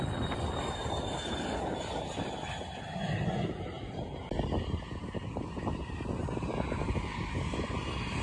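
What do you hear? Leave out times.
Airplane engines running on the airfield.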